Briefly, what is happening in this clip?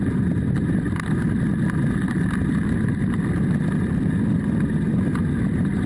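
Adventure motorcycle engine running at a steady cruising pace, heard from a camera mounted on the bike, with a constant low rumble of wind and road noise mixed in. No revving up or down.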